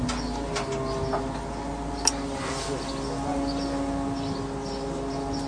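Steady mechanical hum under a few sharp metallic clicks of tool work on a truck's underside, the loudest click about two seconds in.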